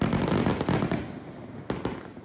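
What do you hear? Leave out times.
Fireworks display.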